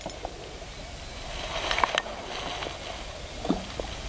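Steady low wind rumble on the microphone, with a few light knocks about two seconds in.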